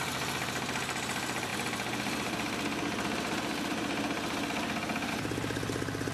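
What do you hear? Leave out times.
Mini rice mill running, belt-driven by a diesel engine: the engine's fast, steady knocking together with the mill's clatter as rice and bran pour through it.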